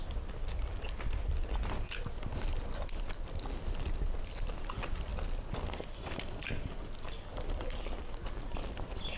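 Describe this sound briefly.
Close-miked eating sounds: chewing with wet mouth smacks and clicks as rice and fried fish are eaten by hand, along with fingers squishing rice on the plate.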